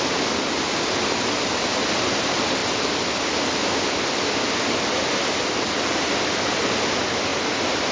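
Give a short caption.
Small forest stream rushing over rocks in shallow rapids: a steady, even rush of water with no breaks.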